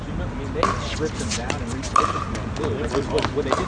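Pickleball paddles hitting the plastic ball during a rally: three sharp pops with a short ring, about a second and a half apart, the middle one the loudest.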